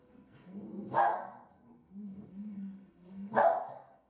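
Boston Terrier giving low growls broken by two sharp barks, about a second in and near the end: alarm barking at a shark-shaped pool float it is afraid of.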